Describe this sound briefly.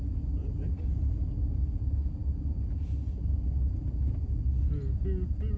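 Steady low rumble of engine and tyre noise heard from inside a truck's cabin while driving slowly down a street.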